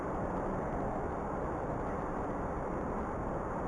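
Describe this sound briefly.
Metro train running through a tunnel, heard from inside the carriage: a steady, loud rumble of wheels on rails.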